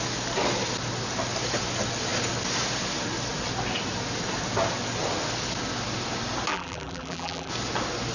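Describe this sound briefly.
Fried snacks (twigim) sizzling in hot oil, a steady hiss broken by a few sharp clicks.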